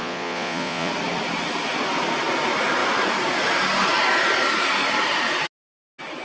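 Steady rushing outdoor background noise that swells to its loudest about four seconds in, then cuts out abruptly for half a second and comes back quieter.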